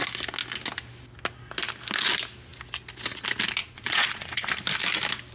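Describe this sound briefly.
A crinkly blind-box wrapper bag being pulled and torn open by hand, crackling and rustling in about five short bursts with pauses between.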